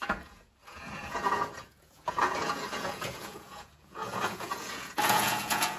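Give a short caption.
Glowing pine and oak embers being raked out of a wood-fired brick bake oven with a long-handled ember rake.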